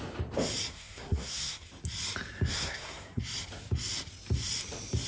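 Purple chisel-tip highlighter scribbling back and forth on paper as an area is coloured in. It makes a faint, scratchy stroke about every half second or so, each with a soft tap of the tip.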